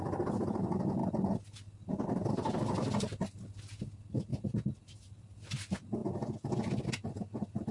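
Scissors cutting through net lace fabric on a table, in rough stretches of a second or more with short pauses between cuts.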